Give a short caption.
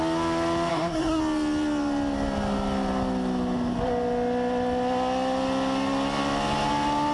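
Race car engine at full race speed, heard from inside the cockpit. Its pitch climbs steadily.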